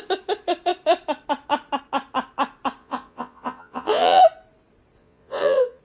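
A person laughing in a long run of quick, even bursts, about five or six a second, fading over about four seconds. It is followed by a louder short cry and then a brief vocal sound.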